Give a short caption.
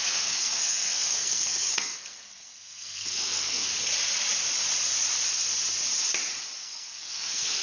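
Automatic carton erecting and bottom-sealing machine running through its cycle: a loud, steady pneumatic hiss over a low electrical hum.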